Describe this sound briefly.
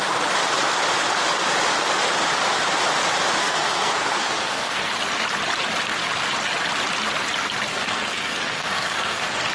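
Shallow rocky creek water running and splashing over stones.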